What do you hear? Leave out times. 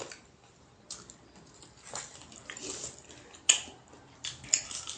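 Eating utensils clinking and scraping against a ceramic bowl.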